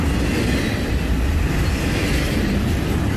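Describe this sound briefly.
Norfolk Southern freight train cars rolling past, a steady rumble of steel wheels on the rails.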